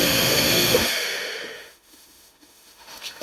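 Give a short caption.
A motor-driven machine runs loudly and steadily with a strong hiss.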